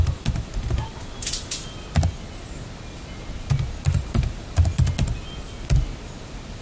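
Typing on a computer keyboard: faint, irregular keystrokes with short pauses between them.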